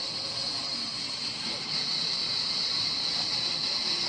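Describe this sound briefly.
Large sawmill bandsaw running with a steady high hiss as a log is fed along its table into the blade, with a few light knocks of wood.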